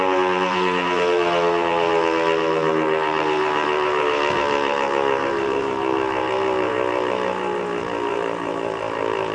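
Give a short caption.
Swiss MSL-6 civil defence siren, driven by an 11 kW electric motor, sounding the general-alarm wail.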